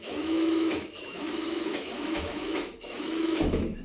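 Hand-held power tool worked against a gypsum ceiling, run in about six short bursts with brief breaks, each a steady motor whine over a rush of higher noise; it stops about three and a half seconds in.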